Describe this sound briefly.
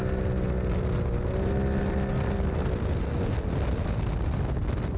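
Side-by-side UTV driven at speed, heard from inside its open cab: steady engine and drivetrain noise with wind rush.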